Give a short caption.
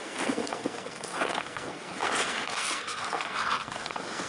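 Footsteps crunching through deep snow, irregular and uneven, with some rustle of clothing and handling of the handheld camera.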